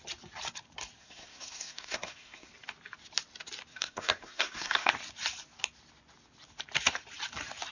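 Paper pages of a handmade junk journal being turned and handled: a run of crisp rustles and flaps, busiest about five seconds in and again about seven seconds in.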